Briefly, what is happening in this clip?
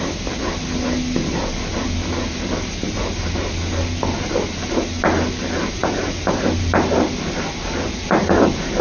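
A pyrite rock being pounded and crushed to powder with a hand tool on a tiled floor: irregular sharp knocks and taps.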